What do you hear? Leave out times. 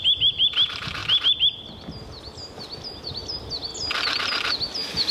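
Eurasian nuthatch singing.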